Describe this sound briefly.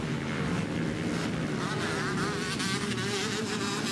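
Motocross dirt bike engines racing past, revving up and down continuously as the riders accelerate and back off.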